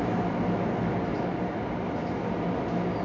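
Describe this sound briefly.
Singapore MRT Circle Line train running through a tunnel, heard from inside the carriage by the doors: a steady, loud rumble of wheels and running gear under a low hum.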